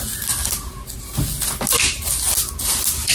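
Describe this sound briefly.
Hairbrush pulled through wet, tangled hair.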